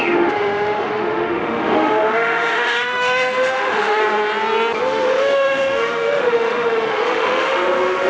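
Several superbike racing motorcycle engines at high revs, passing through a corner. Their pitch rises and falls with the gear changes and throttle, and several engines overlap from about one and a half seconds in.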